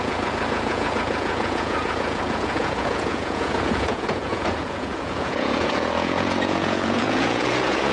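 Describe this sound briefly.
Canvas-topped military truck's engine running and pulling away, its pitch climbing as it accelerates through the gears.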